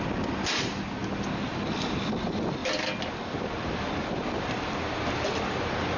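Steady rumble and hiss of idling diesel truck engines at a fuel island, with a few short sharp clicks about a half and two and a half seconds in.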